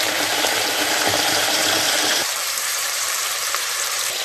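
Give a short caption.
Stuffed squid frying in a hot pan.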